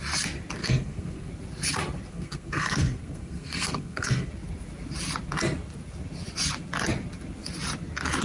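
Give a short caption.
Playing cards being dealt by hand onto a pile on a wooden table.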